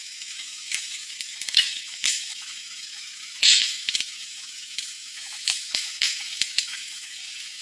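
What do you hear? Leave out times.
Wood campfire crackling: irregular sharp pops and snaps, a few of them much louder, over a faint hiss.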